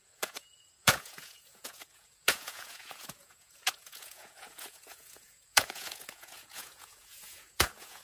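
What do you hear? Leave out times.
Chopping with a blade.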